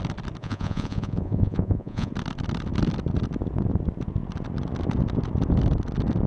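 Wind buffeting the microphone of a camera on a moving bicycle, with frequent small rattling clicks from the bike as it rolls over the asphalt path.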